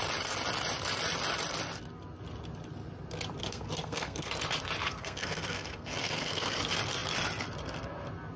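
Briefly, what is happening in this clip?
B-Daman Strike-Cobra firing marbles in rapid bursts from its magazine, with marbles clattering against a Break Bomb target field: several clusters of quick clicks and clacks, with pauses between bursts.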